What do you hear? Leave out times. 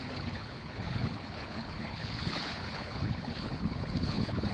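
Wind buffeting the microphone and water rushing along the hull of a Microtonner 19 sailboat under sail, a steady noisy rush with uneven low gusts.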